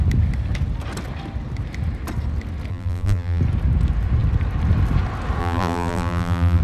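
Wind buffeting the microphone of a bike-mounted camera over a steady low road rumble while cycling slowly, with scattered light clicks. A car passes close by about five and a half seconds in, a rising and falling rush.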